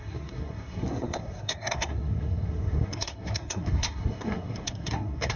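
Low steady rumble of a farm vehicle driving, heard from inside the cab, with repeated sharp rattles and knocks as it travels over the road.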